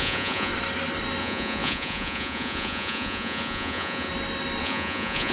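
Vacuum cleaner running steadily while its wand sucks up scattered bird seed and pellets from a rug, with occasional sharp clicks as hard bits rattle up the hose.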